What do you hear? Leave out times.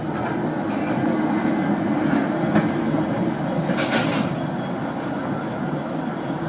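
Babbacombe Cliff Railway funicular car pulling away from the top station and running down the incline, with a steady low running noise from its wheels on the rails.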